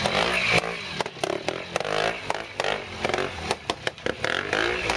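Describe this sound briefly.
A classic trials motorcycle's engine running as it is ridden slowly over wet rocks in a stream, with voices talking throughout.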